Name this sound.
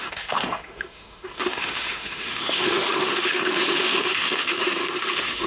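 stream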